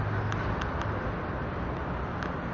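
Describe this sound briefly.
Steady outdoor city ambience: an even wash of traffic noise.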